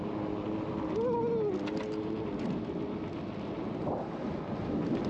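Heavy wind buffeting a forehead-mounted GoPro's built-in microphone while riding an electric scooter, a loud, rumbling rush of noise with a faint steady hum underneath.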